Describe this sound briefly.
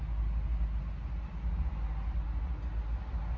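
Steady low rumble of a vehicle's engine idling, heard from inside the cab.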